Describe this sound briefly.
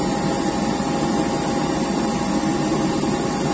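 Airbrush compressor and spray-booth fan running with a steady hum and hiss while the airbrush sprays paint. The level steps abruptly up or down a few times.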